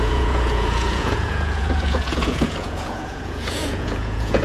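A low, steady engine rumble that drops off about two seconds in, with a few light clicks and knocks over it.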